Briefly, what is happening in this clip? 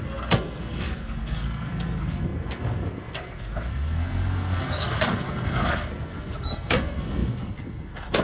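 Heavy diesel earthmoving machinery running hard with a deep engine drone.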